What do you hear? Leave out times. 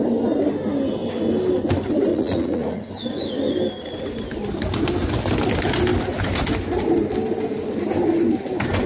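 A flock of domestic pigeons cooing together: a continuous low, warbling coo from many birds at once.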